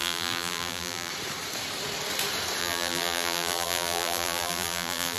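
Steady rushing background noise, even and unbroken, with no clear strokes or rhythm.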